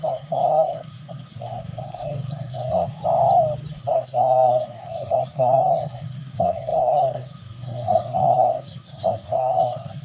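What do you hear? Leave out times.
Spotted doves cooing in repeated phrases of several soft coos each.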